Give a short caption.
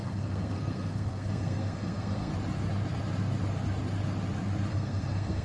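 A steady low hum of kitchen machinery runs throughout.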